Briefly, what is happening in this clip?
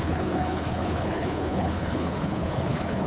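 Kubota SVL95-2S compact track loader with a GyroTrac forestry mulching head, its diesel engine and hydraulics running steadily, with a faint steady whine.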